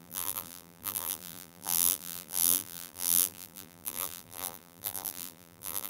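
Sharpie felt-tip marker writing on paper: a run of short, quick strokes as grid lines and letters are drawn, with a few longer strokes about halfway through.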